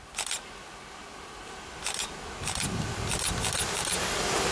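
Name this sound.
train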